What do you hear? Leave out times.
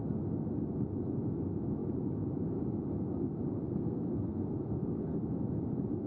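Steady cabin noise inside an Airbus A320neo during descent: an even, low rumble of airflow and its Pratt & Whitney PW1100G geared turbofan engines, heard from a window seat over the wing.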